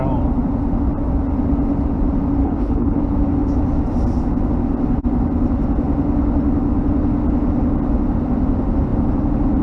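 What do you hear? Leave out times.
Steady drone of a car cruising on an open two-lane highway, heard from inside the cabin: tyre and engine noise with a constant low hum.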